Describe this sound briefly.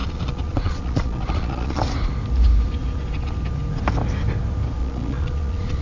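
Small pointed carving knife cutting detail lines into a wooden lure body: faint, short scratchy scrapes and ticks, irregularly spaced, over a low steady hum.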